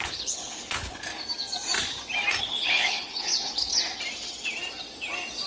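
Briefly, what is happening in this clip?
Small birds chirping over a steady outdoor background.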